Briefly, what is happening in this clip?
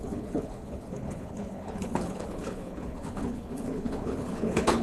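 Plastic wheels of a children's ride-on swing car rolling over a terrazzo floor: a steady low hum, with scattered clicks and knocks.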